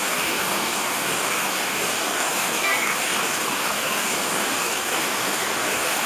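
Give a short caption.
Small waterfall pouring over rock into a pool: a steady, loud rush of falling water.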